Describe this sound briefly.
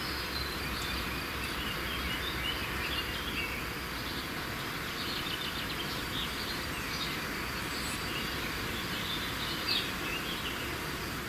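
Small songbirds chirping and singing.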